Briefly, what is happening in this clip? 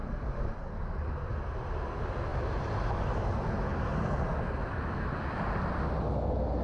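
Budapest tram running along its line, heard from aboard.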